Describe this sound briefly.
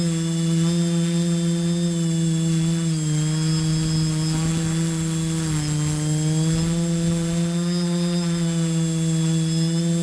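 Tricopter's electric motors and propellers humming steadily, heard close up from the onboard camera.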